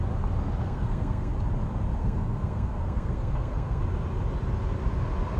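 Steady city street background noise: a low traffic rumble with no distinct events standing out.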